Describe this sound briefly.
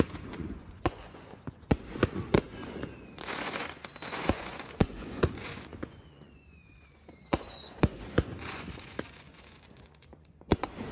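Fireworks display.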